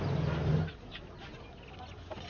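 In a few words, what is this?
spray can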